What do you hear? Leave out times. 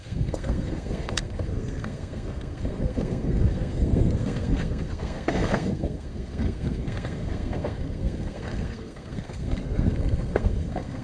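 Wind buffeting an action camera's microphone as a mountain bike rides fast down a dirt forest trail, with the tyres rumbling over the ground and occasional sharp clicks and knocks from the bike.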